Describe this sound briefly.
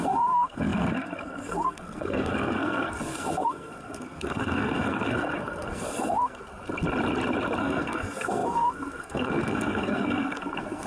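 Scuba diver breathing through a regulator underwater.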